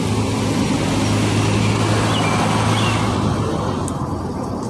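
A vehicle driving past: its engine hum and road noise grow louder toward the middle and then fade away.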